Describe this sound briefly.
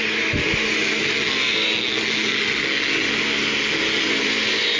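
Angle grinder with a sanding disc running steadily while sanding coconut wood, a whine over a hissing grind.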